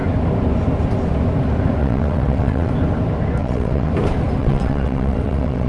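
Volvo 8500 bus under way, heard from inside the passenger cabin: a steady engine and road rumble, with a brief rattle about three and a half seconds in.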